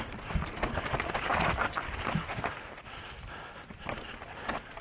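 Electric mountain bike rattling and clattering down a rocky, loose trail at speed: tyres crunching over gravel and stones, with many sharp knocks from the bike and wind on the microphone. The clatter is loudest about one and a half seconds in.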